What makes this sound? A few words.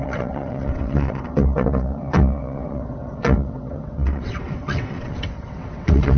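motorboat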